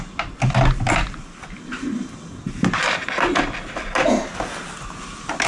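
Scattered light clicks and knocks from handling a small electric sewing machine and the fabric under its needle, irregular, with a sharper knock near the end.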